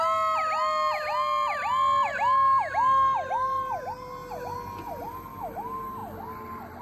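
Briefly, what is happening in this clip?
Fire engine sirens.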